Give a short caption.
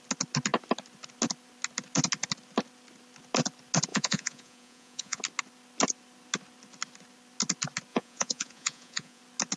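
Computer keyboard typing: irregular keystrokes in short bursts with brief pauses, over a faint steady hum.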